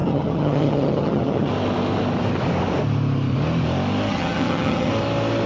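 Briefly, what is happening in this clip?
ATV engine running under changing throttle while riding, its pitch rising and falling, with wind buffeting the microphone.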